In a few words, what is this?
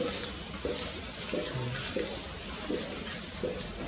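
ambience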